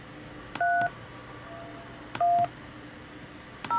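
Three DTMF touch-tones from a Skype dial pad keying the digits 3, 1, 0, each a short two-note beep about a second and a half apart. A click comes just before each tone.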